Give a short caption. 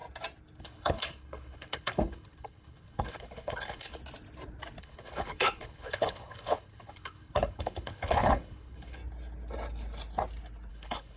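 Steel pick tool prying and scraping at the bent tabs of a rusty pressed-steel toy truck cab, giving irregular metallic clicks, scrapes and light knocks as the parts are worked loose and handled.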